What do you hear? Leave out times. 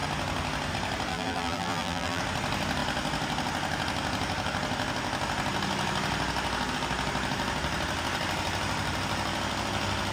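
Antique John Deere two-cylinder tractor engine running steadily under load as it slowly pulls a weight-transfer sled.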